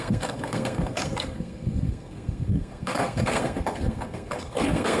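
Empty steel IBC tote cage being shifted and tipped upright on concrete: the metal frame knocks and rattles several times.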